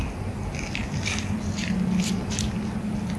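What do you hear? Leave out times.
Soft, irregular crunches and rustles of dry leaves as a giant tortoise moves its head and feet in the leaf litter, over a low steady hum.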